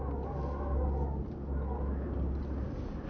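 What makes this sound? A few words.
cough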